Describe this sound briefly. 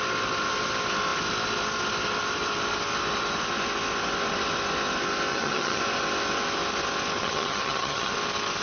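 Race powerboat's engine running steadily at speed, a constant drone with a loud rush of wind and water over it.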